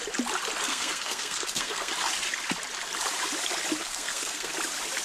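Shallow river water trickling and burbling over stones, with scattered small splashes and knocks from wading through it.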